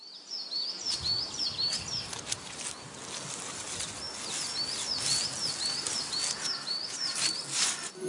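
Outdoor nature ambience: a small bird repeating a short high chirp several times a second, in two runs, over a faint steady hiss with a few soft clicks.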